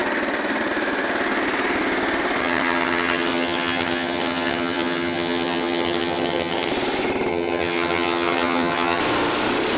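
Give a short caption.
Small single-cylinder petrol engine of a homemade amphibious buggy running steadily, turning its CVT belt drive and roller-chain drive to the wheels.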